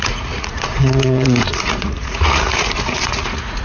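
Clear plastic vacuum bag of dehydrated food crinkling as it is handled, with light clicks. About a second in, a man's voice gives a short, steady hummed "mm", the loudest sound.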